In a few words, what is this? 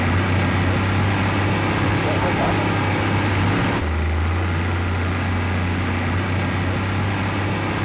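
boat engine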